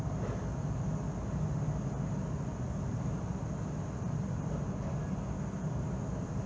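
Steady low engine rumble on a ferry's enclosed car deck, heard from inside a waiting car, with no change in pitch or level.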